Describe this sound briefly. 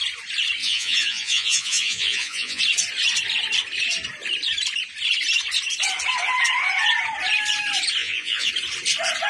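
A flock of caged lovebirds chattering: constant rapid high chirps.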